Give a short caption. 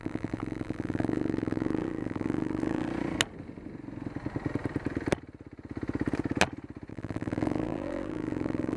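Kawasaki KX250F's single-cylinder four-stroke engine running under way, its revs rising and falling as the throttle is worked.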